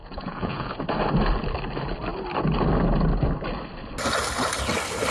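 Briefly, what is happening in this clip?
Ghost Robotics Vision 60 quadruped robot walking through shallow water, its feet splashing in a busy, uneven patter.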